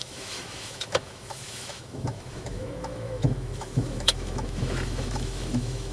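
Inside a car cabin: a low steady hum, then from about two seconds in a rising rumble of engine and tyres as the car pulls away, with a few sharp clicks.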